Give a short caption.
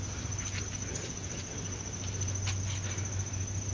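Insects trilling steadily in a high, finely pulsed tone, over a faint low hum, with a few light ticks.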